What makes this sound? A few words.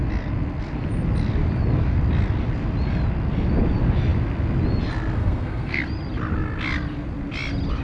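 bird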